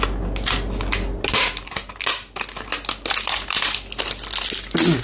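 Plastic wrapping film crinkling and crackling as it is handled and pulled off a new bicycle pedal, in irregular crackles with a few louder snaps.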